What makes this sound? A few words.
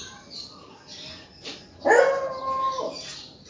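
dog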